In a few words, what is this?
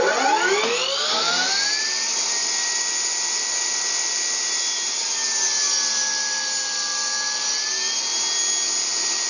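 table saw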